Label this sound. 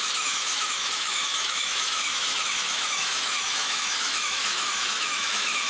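motorcycle starter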